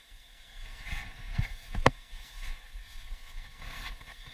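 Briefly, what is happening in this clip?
Wind rumbling on the microphone.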